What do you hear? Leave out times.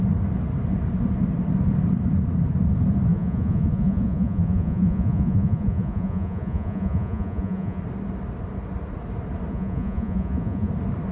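Loud low rumble of wind buffeting an outdoor microphone, swelling and easing in gusts.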